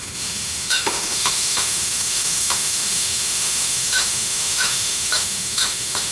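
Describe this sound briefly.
Onion and sliced meat sizzling in hot oil in a wok while a metal spatula stirs them, with a steady hiss and frequent sharp scrapes and taps of the spatula against the wok.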